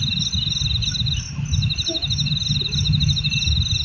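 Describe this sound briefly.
Night insects, crickets, chirping faintly.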